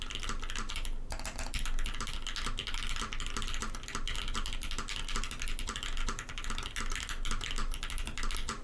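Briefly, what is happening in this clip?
Steady, fast typing on a custom mechanical keyboard built with Gateron Ink switches lubed with Krytox 205g0, a UHMWPE plate, a zekk.works Ogre case and GMK keycaps, with a couple of brief pauses.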